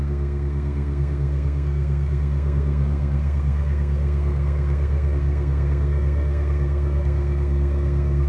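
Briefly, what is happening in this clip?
Ferrari 360 Modena's 3.6-litre V8 idling steadily at the exhaust, with no revving.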